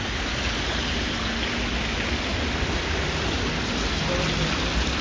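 Water from fountain jets splashing into a pool, a steady rushing noise.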